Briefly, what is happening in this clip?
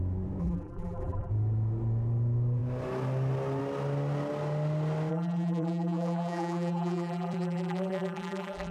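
VW 1.8T turbocharged four-cylinder running on a chassis dyno.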